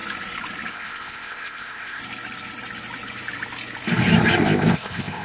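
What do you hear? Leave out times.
Water splashing and trickling steadily into a sump pump basin from a garden hose.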